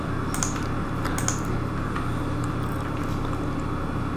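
A few faint, scattered clicks of a computer keyboard and mouse as text is copied and pasted, over a low steady hum.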